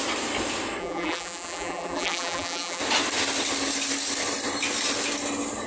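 Wheeled excavator's orange-peel grapple gripping a bale of crushed scrap metal and lifting it off a stack: metal scraping, rattling and clattering, densest and loudest in the middle, over the machine's steady engine hum and a steady high hiss.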